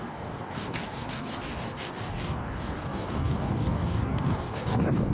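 Sidewalk chalk scraping on concrete pavement in quick back-and-forth strokes, about five or six a second, pausing briefly twice.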